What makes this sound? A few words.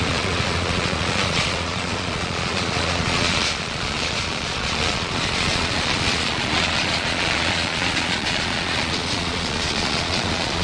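rice thresher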